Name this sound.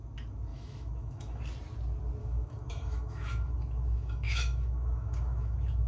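spoon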